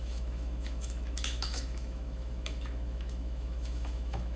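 Scattered light clicks and crinkles of thin plastic as the lid is pried off a small plastic sauce cup, the clearest cluster about a second in, over a steady low hum.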